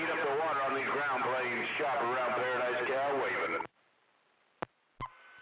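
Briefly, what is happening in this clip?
A voice coming in over a CB radio receiver.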